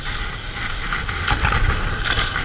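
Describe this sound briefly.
Skis sliding and scraping over snow during a downhill run, a steady rushing hiss with wind rumbling on the microphone.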